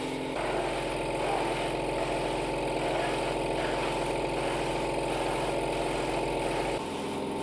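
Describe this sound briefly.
Small portable air compressor running steadily and driving a paint spray gun, with the hiss of the spray over the motor's drone.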